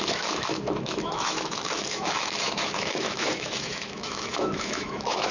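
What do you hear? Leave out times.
Plastic food packaging crinkling and rustling as bagged frozen food is handled and packed into a wire basket, with scattered light taps.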